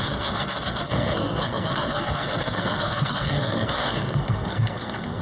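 Ultra-fine glitter being burnished by hand onto double-sided adhesive tape on a card: a faint, quick back-and-forth rubbing that eases off about four seconds in.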